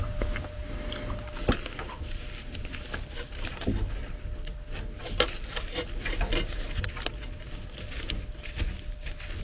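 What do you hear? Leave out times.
Scattered clicks, taps and rubbing from hand work with an adjustable wrench and thin copper tubing at an air-handler evaporator coil.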